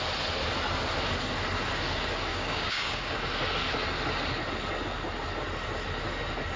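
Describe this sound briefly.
Amtrak passenger train led by a P42DC diesel passing at speed on the next track: a locomotive bell rings steadily.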